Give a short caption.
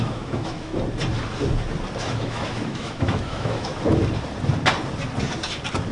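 Soldiers' boots stepping slowly on a concrete floor, with the clatter of carried gear and rifles.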